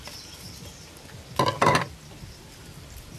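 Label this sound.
food mixing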